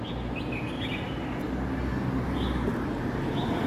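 Street traffic hum with a low rumble of passing vehicles that slowly grows louder, and a small bird giving short high chirps about once a second.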